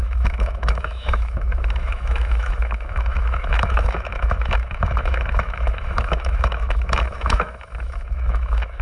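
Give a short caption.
Giant Trance 27.5 mountain bike riding over a bumpy dirt and grass track, heard through a camera mounted on the handlebars.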